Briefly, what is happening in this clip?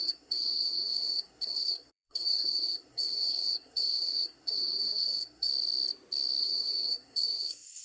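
Crickets chirping: a fast run of short chirps with a low hum under it.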